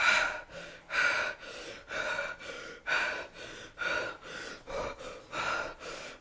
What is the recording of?
Panting Male
Panting, breath, breathe, breathing, english, high, high-quality, human, male, oxygen, pant, quality, request, speech, talk, vocal, voice